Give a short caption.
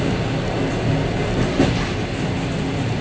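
Suburban passenger train running, heard from inside its vestibule: a steady rumble of wheels on the track, with three sharp, evenly spaced clacks from the wheels.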